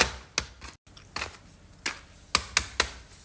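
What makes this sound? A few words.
tapping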